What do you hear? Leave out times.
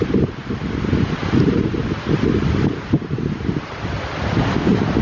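Wind buffeting the microphone of a handheld camera, an uneven low rumble that flutters throughout.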